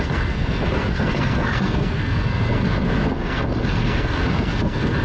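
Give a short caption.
Passenger train running on the rails, heard from on board: a steady rumble of the wheels, with irregular sharp clicks throughout as they pass over rail joints.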